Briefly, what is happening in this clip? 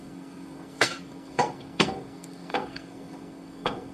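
Sharp clicks and knocks, about six spread out, from a metal rod being slid into a white plastic probe block and the parts set down on a workbench. A steady low hum runs underneath.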